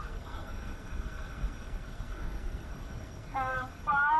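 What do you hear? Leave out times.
Steady low rumble of wind and water on the microphone of a moving dragon boat.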